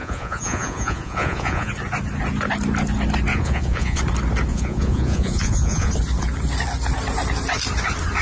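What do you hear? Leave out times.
Jack Russell terrier panting faintly while out walking.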